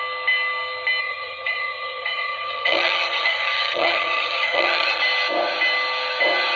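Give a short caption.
Broadway Limited Paragon 2 sound decoder in an HO scale Pennsylvania Railroad 2-10-0 Decapod model, playing through the model's small speaker. It starts with a steady steam hiss.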